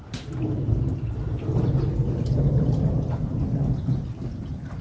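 Floodwater flowing fast: a steady low rushing, with a sharp knock about a third of a second in.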